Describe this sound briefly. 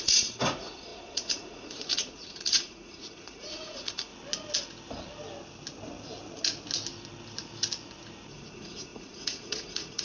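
Metal welding earth clamp being handled and fitted, with scattered light metallic clicks and clinks as its spring jaws and parts are worked.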